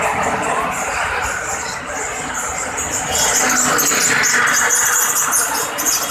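Rapid high-pitched chirping, densest in the second half, over a rise and fall of background noise.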